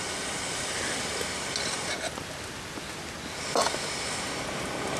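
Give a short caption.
Oil sizzling steadily as karaage (Japanese fried chicken) deep-fries.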